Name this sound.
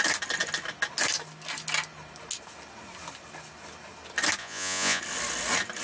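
sewing machine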